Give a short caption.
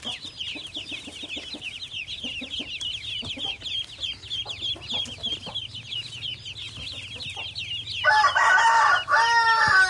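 A boxful of ducklings peeping without pause, a dense high chatter of many overlapping peeps.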